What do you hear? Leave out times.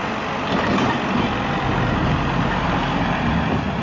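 John Deere compact utility tractor's diesel engine running under load with its rear-mounted snowblower spinning and throwing snow. The engine note and the blower noise swell and ease as the tractor manoeuvres.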